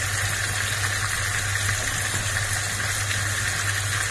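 Meat-topped bread triangles (tramezzini di carne) shallow-frying in hot oil in a pan, with a steady sizzle.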